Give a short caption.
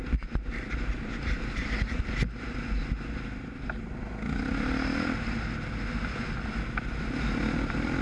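Dirt bike engine heard from the bike itself, running hard along a rough dirt track, its revs rising and falling as the rider works the throttle.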